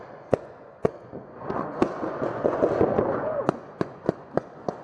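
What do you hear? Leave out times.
Paintball markers firing: sharp pops at irregular intervals, sometimes several in quick succession.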